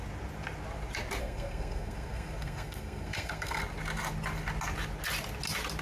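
Irregular clicks and light knocks as a power-supply circuit board and its foam insulating sheet are handled and slid out of a thin metal casing, busiest in the second half, over a faint steady low hum.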